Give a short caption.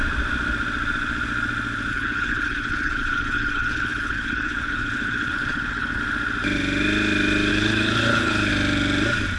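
Honda CBR1000RR inline-four engine under way, its note rising and falling with the throttle.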